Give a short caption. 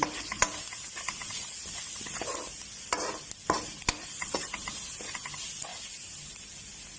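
Chopped onion, garlic and ginger with spice powders frying in hot oil in a pan, a steady sizzle, while a spoon stirs them, with sharp clicks and scrapes each time the spoon strikes the pan.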